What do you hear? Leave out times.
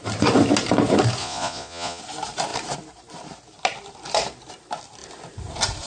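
Handling noises and a few sharp plastic clicks as a wiring-harness connector is worked into the back of a car radio's metal chassis.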